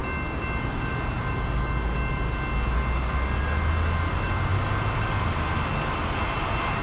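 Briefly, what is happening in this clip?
EMD F40PH-2 diesel locomotive hauling a commuter train on its approach, its engine rumble growing steadily louder as it nears. Underneath it, a grade crossing's warning bells ring steadily.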